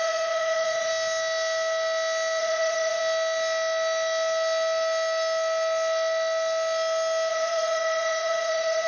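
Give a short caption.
Federal Signal Model 5 outdoor warning siren sounding its steady alert signal for a test: one loud, unbroken tone held at a single pitch.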